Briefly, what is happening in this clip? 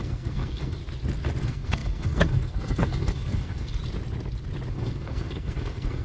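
Footsteps on a hiking trail, an irregular run of short knocks and scuffs, over a steady low rumble of wind on the microphone.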